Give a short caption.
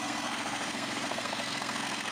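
Kamov Ka-26 helicopter with its twin radial piston engines and coaxial rotors running at takeoff power, with a steady whine over the rotor and engine noise as it lifts off and climbs away.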